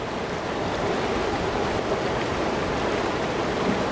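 Swift river water rushing steadily past the bank, an even, loud roar of flowing water.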